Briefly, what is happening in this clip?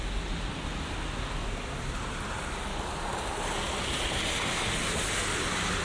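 Steady hiss of rain and a wet city street heard from under an umbrella.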